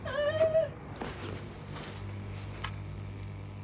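A cat meowing once, a short call a few tenths of a second in, over a low steady hum.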